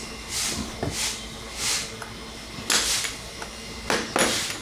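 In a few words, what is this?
hammer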